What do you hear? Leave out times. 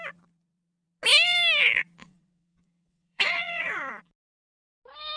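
Cats meowing: a string of about nine separate meows with silence between them.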